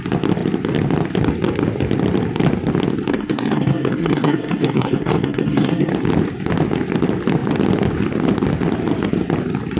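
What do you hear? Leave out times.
Aerial fireworks bursting in a dense, continuous barrage of bangs and crackles that sounds like a thunderstorm.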